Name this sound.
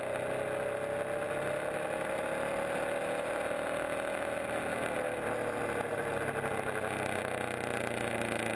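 motorcycle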